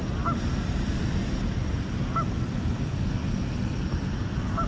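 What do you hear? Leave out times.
A bird calling in the distance.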